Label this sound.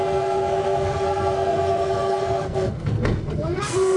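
train whistle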